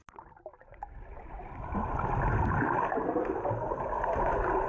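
Pool water splashing and gurgling around a camera at and below the surface, with a swimmer moving through the water close by. It starts abruptly out of silence, grows louder over the first two seconds, then holds as a dense, muffled wash with scattered small clicks and pops.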